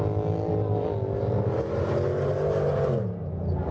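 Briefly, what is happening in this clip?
Off-road 4x4's engine held at high revs.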